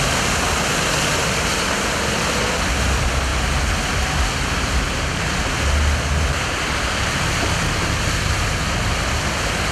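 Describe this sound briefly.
Steady rush and splash of floodwater churned up by car tyres ploughing through a flooded road.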